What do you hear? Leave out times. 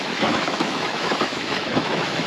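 A loaded plastic ice-fishing sled scraping and hissing as it is dragged over snow, with footsteps crunching and wind buffeting the microphone.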